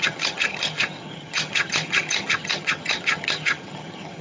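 Handheld stapler-type mini sewing machine squeezed quickly over and over as it stitches felt, each squeeze a sharp click, about five or six a second. The clicking pauses briefly about a second in, runs again for about two seconds, then a single last click near the end.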